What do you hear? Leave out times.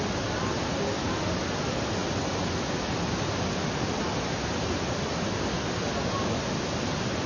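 Floodwater of the Piracicaba River rushing over its rapids: a loud, steady roar of water.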